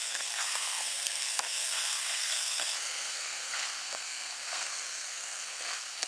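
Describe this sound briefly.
Chicken wings sizzling loudly in a hot oiled steel wok, with the sharp scrapes and clicks of a metal spatula stirring them against the pan.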